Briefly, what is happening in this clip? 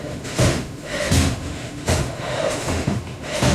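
A person working out in a crab position.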